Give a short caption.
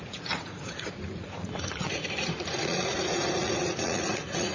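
Soft, dry freezer frost crunching and scraping.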